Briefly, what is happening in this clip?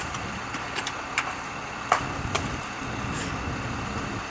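Fire truck's diesel engine running steadily at idle while it powers the aerial ladder.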